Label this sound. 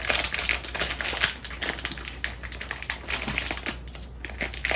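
foil wrapper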